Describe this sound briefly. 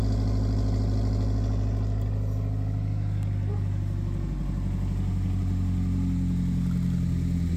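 2022 Subaru WRX's turbocharged 2.4-litre flat-four idling through an aftermarket quad-tip exhaust, a steady low drone. The engine has already dropped from its high cold-start idle and quieted down.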